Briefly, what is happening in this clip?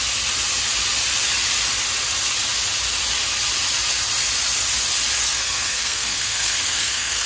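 Elk filet steaks in an olive-oil and soy-sauce marinade sizzling steadily in a hot frying pan.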